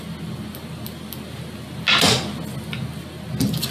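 Tarot cards set down on the table: a sharp double tap about two seconds in, with a few faint clicks of card handling before and after, over a low steady room hum.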